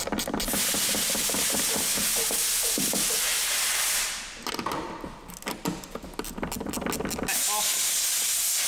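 Two spells of loud, steady hissing, with scattered clicks and knocks between them from metal and hose fittings being handled.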